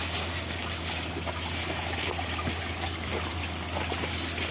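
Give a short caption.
Cattle grazing close by: scattered soft clicks and rustles of grass and reeds being torn and chewed, over a steady low rumble.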